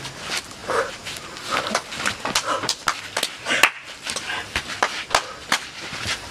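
A run of sharp smacks from hand strikes in a staged barehanded fight, about a dozen crowded between one and a half and five and a half seconds in, the loudest about three and a half seconds in, with voices underneath.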